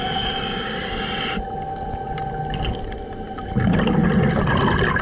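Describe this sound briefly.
A scuba diver breathing underwater through a regulator.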